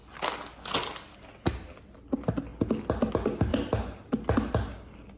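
Crunching as a potato chip is chewed, then hands drumming rapidly on a tabletop, about five or six taps a second, for a couple of seconds from about halfway through.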